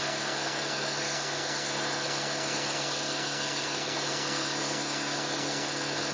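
Compact pressure washer running under load while spraying foam through a foam-cannon wand: a steady motor and pump drone with a fixed pitch under loud spray hiss. It cuts off suddenly near the end, when the trigger is released.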